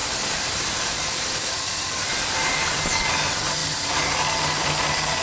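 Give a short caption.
A woodworking machine's motor hums steadily.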